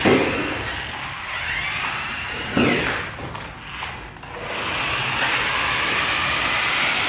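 Small electric motors of toy radio-controlled cars whirring as they drive, with a brief rising whine early on and a steady high whir in the second half; a single knock about two and a half seconds in.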